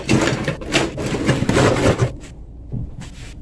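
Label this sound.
cardboard box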